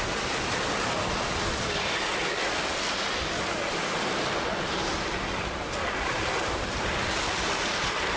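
Slalom skis scraping and carving over hard-packed snow as the skier turns through the gates: a steady hiss that swells twice.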